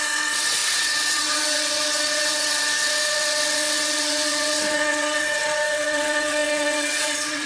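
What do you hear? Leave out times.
High-speed router motors of a CSR-700 automatic stair trencher running with a steady whine while routing housings into a wooden stair stringer. The cutting noise grows and eases several times as the heads work through the board.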